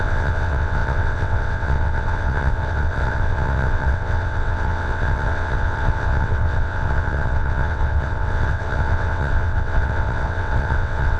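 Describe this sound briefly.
Motorcycle riding at a steady road speed: heavy wind rush buffeting the onboard camera's microphone over a steady engine drone, with no change in pace.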